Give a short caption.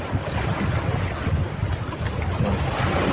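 Small sea waves lapping against shoreline rocks, with wind buffeting the microphone.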